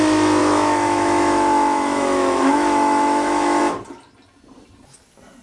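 Electric pump toilet on a sailing yacht flushing while its button is held: the pump motor runs with a steady two-tone whine that sags slightly in pitch, pumping the bowl out toward the holding tank, then stops suddenly about three and a half seconds in.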